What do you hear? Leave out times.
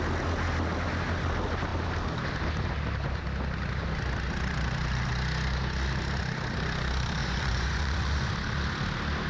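A go-kart engine running hard at racing speed, heard from on board, with other karts close ahead.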